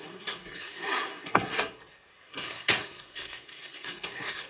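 Packing material being handled inside an open metal camp stove: irregular rustling as foam inserts and packing wrap are lifted out, with several sharp knocks and clunks against the stove.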